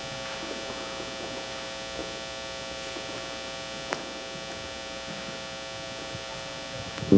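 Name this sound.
electrical hum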